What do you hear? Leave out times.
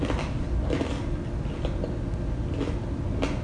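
Crispy rice-flour-battered potato waffle fries crunching as they are bitten and chewed.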